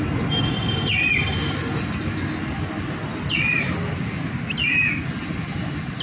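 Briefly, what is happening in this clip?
A young chicken peeping.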